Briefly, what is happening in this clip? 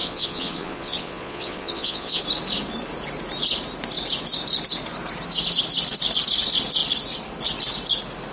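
A flock of sparrows chirping, many short overlapping chirps coming in busy bouts.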